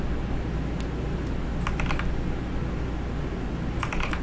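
Computer keyboard and mouse clicking in short clusters a second or two apart, as Ctrl and R are pressed again and again and a mouse button is clicked. A low steady hum sits underneath.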